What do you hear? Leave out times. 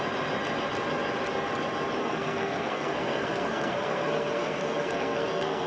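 O gauge model train running along the layout track: a steady whir of the wheels and motors, with a faint steady hum.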